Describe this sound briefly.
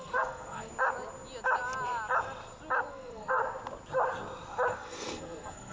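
German Shepherd barking at the helper during bite-work agitation.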